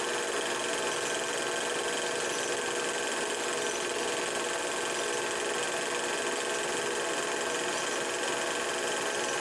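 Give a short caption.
Film projector running steadily: an even mechanical whirr with hiss and constant hum tones that do not change.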